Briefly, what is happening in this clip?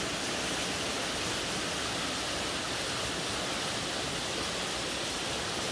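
Shallow mountain stream flowing over rocks, a steady rush of water.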